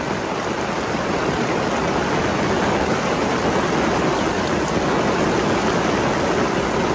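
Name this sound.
rain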